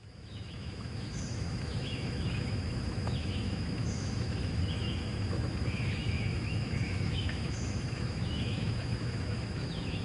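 Woodland ambience fading in: a stream running over rocks under a steady, high insect drone, with a songbird repeating short call phrases about once a second.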